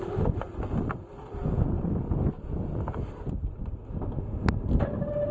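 Large forestry processor working a tree: a steady rough machine rumble with sharp cracks and knocks as the head grips and feeds the stem, the loudest crack about four and a half seconds in. A steady whine sets in near the end.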